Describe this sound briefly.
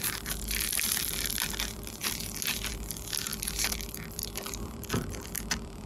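Hands squeezing and stretching sticky slime mixed with foam beads, giving bursts of crackling and crunching.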